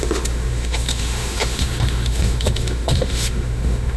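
Irregular light clicks and taps from a shrink-wrapped 2018 Topps Museum Collection card box being handled and set down on a table, with one sharper knock about two seconds in.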